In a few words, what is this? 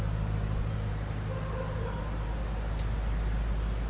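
whoosh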